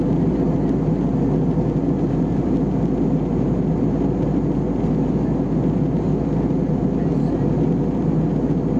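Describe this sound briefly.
Steady cabin noise inside an Airbus A320-family airliner in flight: the constant low rumble of the jet engines and the airflow over the fuselage, unchanging throughout.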